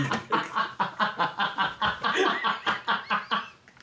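Two men laughing hard together, a quick run of breathy laughs at about five a second that fades out, followed near the end by a single sharp knock.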